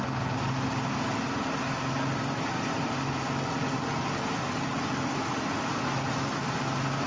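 Outboard motor running at a steady pitch as the boat tows a rider, under an even rush of wind and churning water.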